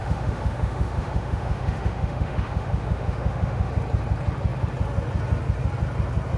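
Three-wheeled dump truck's engine running with a steady, rapid, even low chugging as the truck reverses slowly.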